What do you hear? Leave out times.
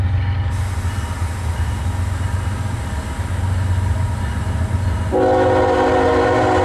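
Freight train led by CSX GE diesel locomotives, engines rumbling as it approaches.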